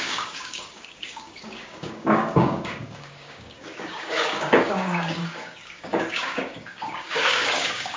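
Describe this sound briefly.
Water splashing and running: whole chicken carcasses lifted out of a cooler of ice water, and a sink tap running in several short spells as the birds are rinsed.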